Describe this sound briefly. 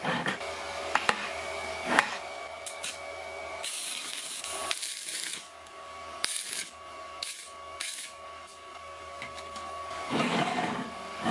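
Steel parts knocking and clinking against a steel workbench as they are handled, over a steady workshop hum.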